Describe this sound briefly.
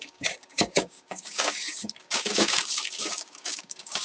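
Clear plastic bag crinkling in irregular bursts as a packaged jersey is handled and turned over in it.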